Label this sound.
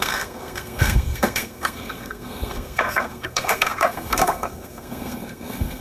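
cable handling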